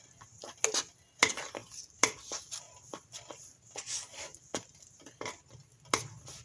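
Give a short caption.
Metal spoon stirring thick grits in a stainless steel saucepan.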